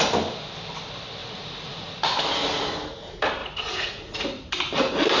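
Workpiece and clamps being handled on aluminium workbench support rails: a few separate knocks and clicks and a short scraping slide, with the loudest knock near the end.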